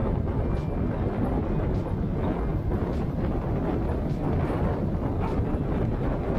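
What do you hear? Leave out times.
Steady wind rumble on the microphone over motorcycle riding noise, engine and tyres on asphalt, while moving through city traffic.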